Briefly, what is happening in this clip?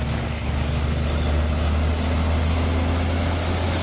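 Loud, steady drone of heavy diesel trucks' engines pulling up a steep hill, the pitch shifting a couple of times.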